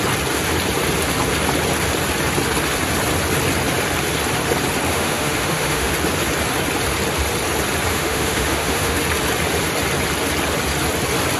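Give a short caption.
Muddy pond water running steadily down a freshly dug drainage trench as the pond drains.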